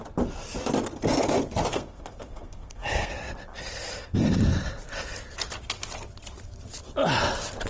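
Unpacking handling noise. There are a few knocks about half a second in as the aluminium case is set down, and a heavier thud around halfway. Softer rustling and crinkling of the grinder's metallised plastic wrapping follow, with a short falling sound near the end.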